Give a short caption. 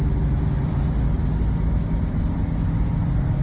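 Kenworth semi-truck's diesel engine idling steadily, a low, even rumble.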